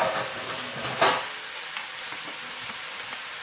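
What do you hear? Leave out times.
Chopped vegetables and greens frying in a wok over a wood fire: a steady sizzle.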